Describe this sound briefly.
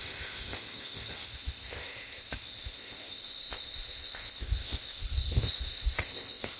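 Steady, high-pitched insect chorus of tropical rainforest, with a hiker's footsteps on a leaf-littered dirt trail and an occasional twig snap.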